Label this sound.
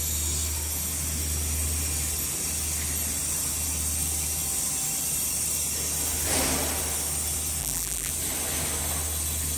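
machine hum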